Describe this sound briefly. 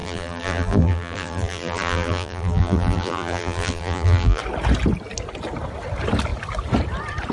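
Kayak paddling on calm sea water: paddle blades splashing and water lapping against a plastic sit-on-top kayak, with wind buffeting the microphone. Irregular sharp splashes come through.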